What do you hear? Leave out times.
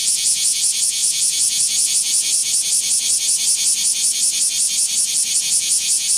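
Male bear cicada (kumazemi) calling to attract females.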